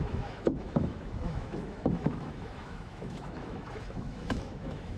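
Kayak paddle strokes in the water, with several sharp splashes standing out, over a low rumble of wind on the microphone.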